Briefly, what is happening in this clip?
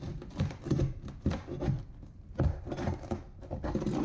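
Old floor tile and cement backer board being pried up with a pry bar: irregular cracking, scraping and clattering knocks.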